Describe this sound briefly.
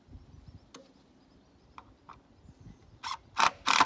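Cordless power driver sinking a wood screw through a 2x4 end cap into a 4x4 beam.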